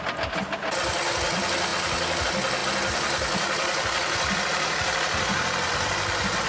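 Large off-road rally truck's engine running steadily at idle, starting about a second in.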